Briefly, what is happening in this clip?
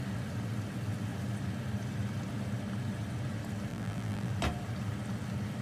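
Chicken pieces frying in a pot of sautéed onion, garlic and tomato with a steady sizzle.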